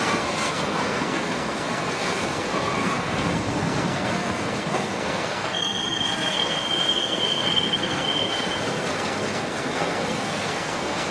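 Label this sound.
freight train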